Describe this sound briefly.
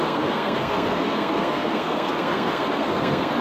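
River water flowing, a steady, even wash of sound.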